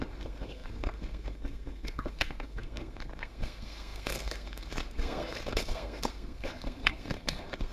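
Biting and chewing into a frozen treat: repeated sharp crunches and cracks mixed with chewing, with a denser run of crunching about halfway through.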